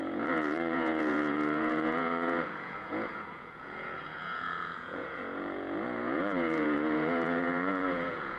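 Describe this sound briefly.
Honda CRF 250 single-cylinder four-stroke motocross engine heard from on board, revving up hard under full throttle and dropping back when the throttle closes.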